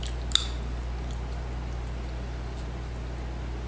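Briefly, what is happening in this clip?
A spoon scooping chunky tomato, onion and pepper sauce from a glass bowl and dropping it onto breaded chicken cutlets: four short wet squelches and light clicks, spread out over a steady low electrical hum.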